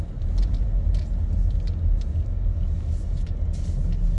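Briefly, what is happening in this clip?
Car cabin rumble from the engine and tyres while driving slowly along a street, heard from inside the car.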